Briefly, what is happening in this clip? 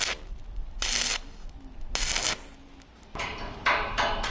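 Electric stick welding on square steel tubing.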